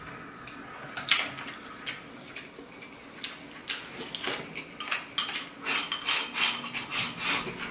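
Chopsticks clinking and scraping against a small glass sauce bowl: a few separate clicks at first, then a quick run of clicks in the second half.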